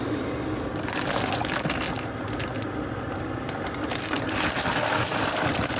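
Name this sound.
plastic bag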